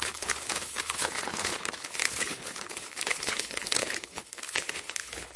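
Large sheet of white wrapping paper being unfolded and handled by hand, crinkling and rustling continuously.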